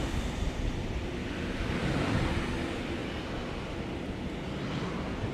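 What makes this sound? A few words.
train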